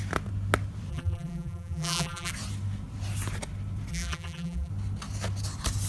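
Pages of a paperback picture book rustling and scraping as they are handled and turned, in a series of short crinkles and soft clicks, over a low, pulsing hum.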